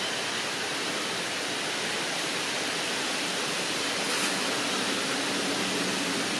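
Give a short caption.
A steady, even hiss of outdoor background noise, with no calls or distinct events standing out.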